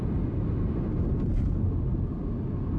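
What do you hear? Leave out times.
Steady road and engine rumble inside a car moving at speed.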